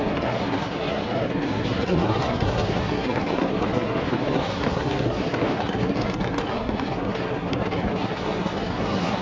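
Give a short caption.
Airflow from a paraglider flight buffeting the camera's microphone: a loud, steady rush of wind noise that swells and eases slightly.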